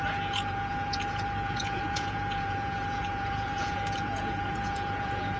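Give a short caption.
A steady, high-pitched electrical whine over a low hum, with faint scattered ticks, inside the cabin of a Toyota Harrier hybrid standing in Ready mode in neutral while its hybrid battery drains.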